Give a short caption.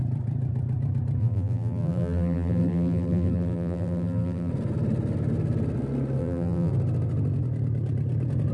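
Fishing boat's engine running steadily.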